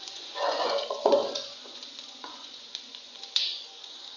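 Spatula stirring diced potatoes and onions in a frying pan, with a few scraping strokes, the strongest about a second in, over a faint steady sizzle of the spiced mixture frying.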